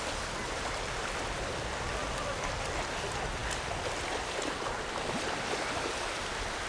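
Small sea waves washing onto a shallow sandy shore: a steady, even hiss of surf at the water's edge.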